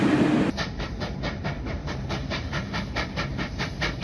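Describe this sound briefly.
Steam locomotive working hard, with a rapid, even beat of exhaust chuffs.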